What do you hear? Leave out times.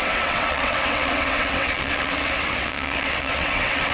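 Airbus A300B4-622R's twin turbofan engines running at taxi power as the freighter rolls by.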